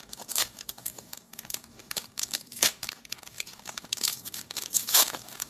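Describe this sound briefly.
Plastic wrapper of a Mosaic basketball-card cello pack being torn open and crinkled by hand: a dense, irregular crackling.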